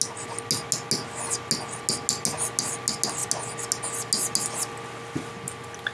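Stylus tapping and scratching on a writing surface as a word is handwritten: a quick run of short clicks for about five seconds that thins out near the end, over a faint steady hum.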